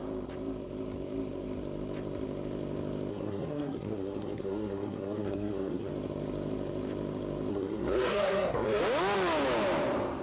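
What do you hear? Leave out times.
Yamaha R6 600 cc inline-four on an aftermarket Avionic exhaust, idling with a dry tone.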